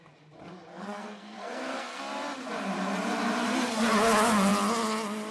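Mk2 Ford Escort rally car's engine revving hard as it comes up, loudest as it slides past about four seconds in, then pulling away, with tyre noise from the drift.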